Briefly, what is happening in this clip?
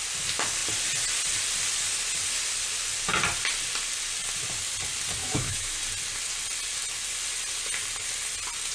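Chicken drumsticks sizzling on a hot ribbed grill pan, a steady hiss, with a few sharp clacks of metal tongs against the pan as the pieces are turned.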